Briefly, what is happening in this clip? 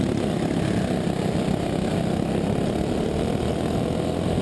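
Briggs & Stratton Animal four-stroke single-cylinder kart engine heard from onboard at racing speed, its pitch climbing as it accelerates and dropping off into the corners several times. Other karts' engines run close alongside.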